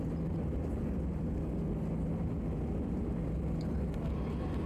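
Airbus A320 cabin noise on the landing roll: a steady rumble of the engines and the wheels on the runway, with a low steady hum underneath.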